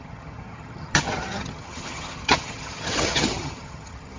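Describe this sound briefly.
A steel dodos chisel on a long pole chopping into the bases of oil palm fronds.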